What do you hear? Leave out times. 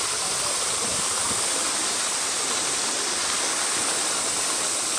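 Shallow, rocky mountain stream flowing: a steady rush of running water.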